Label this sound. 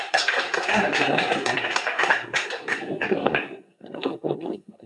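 clapping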